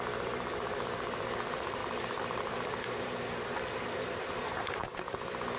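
Steady buzzing hum of an aquarium pump, with two sharp knocks close together about five seconds in.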